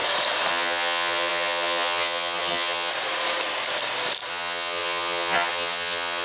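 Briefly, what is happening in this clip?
Farm tractor engine running steadily as it pulls a log-loaded forwarder trailer away along a forest skid trail.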